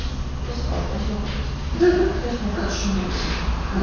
cologne, sachsenring, balloon whistles and kids cry
the whisteling of some ballons on a child's birthday, then the crying of the frightened child
soundmap nrw: social ambiences/ listen to the people in & outdoor topographic field recordings